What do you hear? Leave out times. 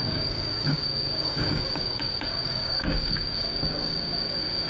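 Rusty metal parts of a vintage hand-cranked coffee grinder clicking and knocking as it is handled and taken apart, over a steady high-pitched tone.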